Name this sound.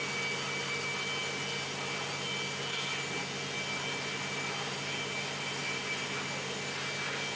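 electric motor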